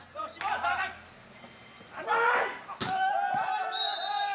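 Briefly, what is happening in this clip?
Volleyball rally: the ball is struck with a few sharp smacks while players and onlookers shout.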